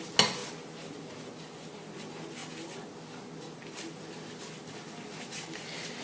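A single short knock about half a second in, then faint, soft scuffing of a paintbrush dabbing paint over a printing surface.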